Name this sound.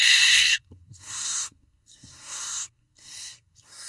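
barn owl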